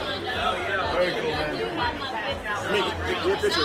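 Several people talking at once in a crowded room, their voices overlapping into chatter.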